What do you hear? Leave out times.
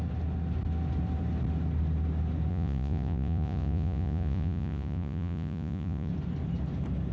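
Wright Eclipse single-deck bus heard from inside the saloon while driving.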